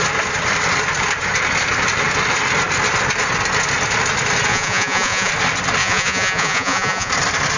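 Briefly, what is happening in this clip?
Captain mini tractor's diesel engine running steadily under load while its PTO-driven side-shift rotavator churns the soil.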